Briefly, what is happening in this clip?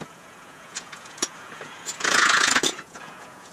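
Clinks and knocks of metal as a steel steering box, an early Ford unit, is handled and fitted against a car's frame rail.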